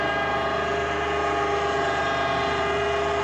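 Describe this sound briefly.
Motor of a homemade wheelchair elevator running as the wooden platform lowers.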